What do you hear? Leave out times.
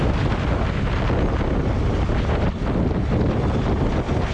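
Strong, steady wind noise on the microphone of a camera on a motorcycle moving at speed, with rushing air covering everything else.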